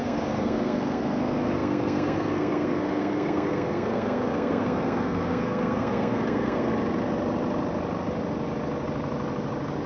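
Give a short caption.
Senden profile sanding machine running under power, its electric motors and dust-extraction fan making a steady mechanical hum with several held tones.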